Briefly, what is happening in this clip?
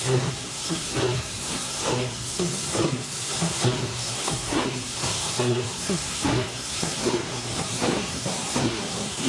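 Canadian Pacific 2-8-0 steam locomotive 3716 starting off.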